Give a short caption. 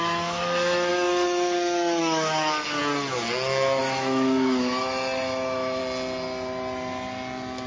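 Hangar 9 P-47 model plane's Evo 35 engine and propeller droning as it flies overhead.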